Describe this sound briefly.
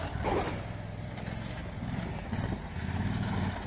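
Small amphibious ATV engine running as the machine moves off through the water, with splashing.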